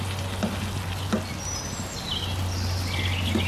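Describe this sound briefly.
Food frying in a pan on a wood stove, with sharp clicks and crackles at irregular intervals over a steady low hum.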